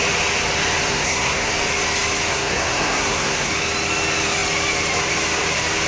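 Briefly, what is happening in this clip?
Steady factory machinery noise.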